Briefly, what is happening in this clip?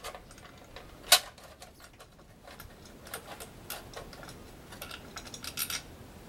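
Small metal parts of a bicycle's rear axle and hub clinking and rattling in clusters as they are handled while the rear wheel is taken out, with quieter gaps between.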